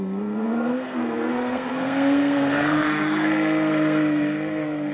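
BMW 3 Series rally car's engine pulling hard at high revs. It rises in pitch over the first couple of seconds with a brief dip about a second in, then holds high and steady.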